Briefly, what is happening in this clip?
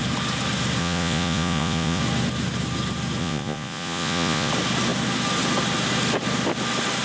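Diesel freight locomotive approaching with its engines rumbling.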